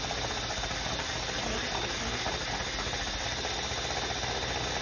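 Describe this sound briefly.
Electric hand mixer running steadily, its twin beaters whipping eggs and sugar in a bowl until the mixture turns pale.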